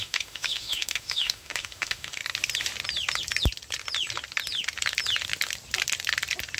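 Cumin seeds and dried red chillies crackling and popping in hot oil in an iron wok, with a bird chirping over and over in short falling notes.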